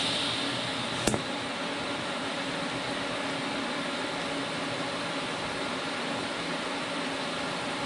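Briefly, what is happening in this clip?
TIG welding arc from an Everlast 255EXT welder.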